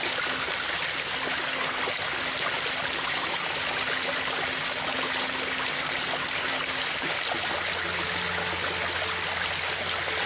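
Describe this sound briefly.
Steady rushing noise like running water.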